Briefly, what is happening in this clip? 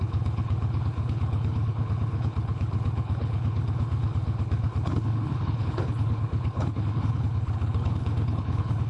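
Harley-Davidson motorcycle's V-twin engine running steadily at an even speed while the bike is ridden.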